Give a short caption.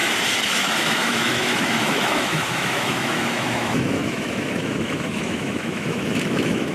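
Wind and choppy sea water rushing and splashing in a steady hiss.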